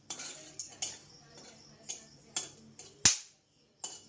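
Metal spatula stirring and knocking against a metal karahi as whole spices fry in oil: sharp clicks and knocks roughly a second apart, the loudest about three seconds in.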